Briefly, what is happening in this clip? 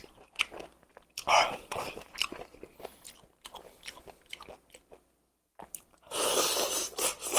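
Close-miked chewing of braised chicken heads.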